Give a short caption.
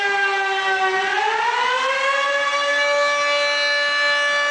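Siren wailing in long slow cycles.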